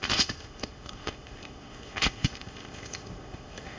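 Sharp knocks and clatter of hard plastic computer parts being handled: a loud cluster about a quarter second in, a few small clicks, and a second cluster a little over two seconds in.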